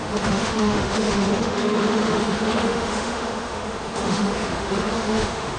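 Honeybees from an opened hive buzzing in a dense, steady hum that wavers in pitch. This is a large, more aggressive colony, stirred up as the hive is opened.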